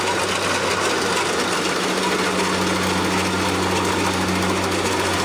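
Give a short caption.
Kubota combine harvester's diesel engine running steadily under working load, a constant low hum over machine noise.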